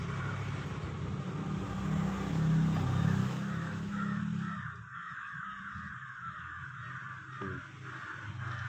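A bird calling over and over, about two calls a second, with a low steady hum under the first half that fades out partway through.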